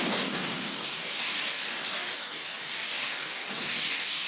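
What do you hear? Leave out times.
A mass of fireworks going off together: a continuous crackle and hiss of showering sparks, broken by about four dull booms and a few descending whistles.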